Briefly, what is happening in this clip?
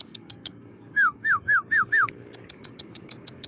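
Clear whistled calls: short falling notes in quick runs of four or five, three runs in all, with fast runs of sharp, high ticks in between.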